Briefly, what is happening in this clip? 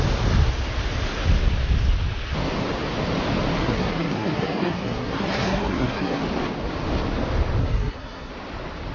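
Sea surf washing and breaking over reef rocks, with gusty wind buffeting the microphone.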